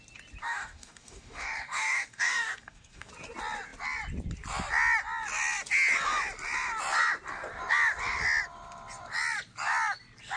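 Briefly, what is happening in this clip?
A flock of house crows cawing, many harsh calls overlapping one another.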